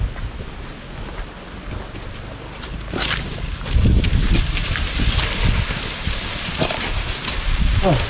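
Footsteps on a dirt footpath with rustling of brush and low bumps of wind or handling on the microphone, louder from about three seconds in, and a short falling voice-like call near the end.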